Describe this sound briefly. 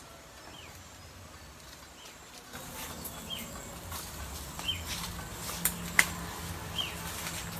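Birds chirping faintly outdoors in short, scattered calls.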